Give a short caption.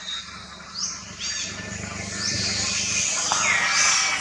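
A run of short, high-pitched chirping calls, many falling in pitch.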